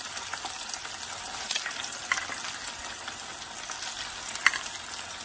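Chicken keema pakoras deep-frying in oil heated to medium in a wok: a steady crackling sizzle. A couple of short sharp clicks come as a metal spoon turns them, the clearer one about four and a half seconds in.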